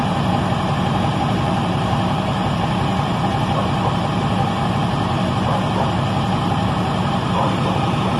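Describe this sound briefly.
Tow truck's engine idling steadily, an even low drone with no change in pitch.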